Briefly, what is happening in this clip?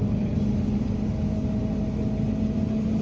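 Engine hum and road noise of a moving road vehicle, heard from inside, the hum's pitch creeping slowly upward as the vehicle gathers speed.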